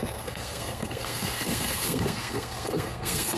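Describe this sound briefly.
Cardboard cartons rubbing and scraping as a heavy inner box is slid out of its outer shipping box, with a few dull knocks.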